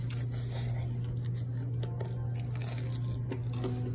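Crispy breaded fried chicken being bitten and chewed close to the microphone: scattered crunching and tearing of the breading, over a steady low hum.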